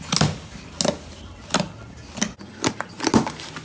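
Fluffy PVA-glue and borax slime, still slightly sticky, being kneaded by hand in a plastic tub: a string of short sticky squelches and tearing pops, about one every half second, the loudest a little after three seconds in.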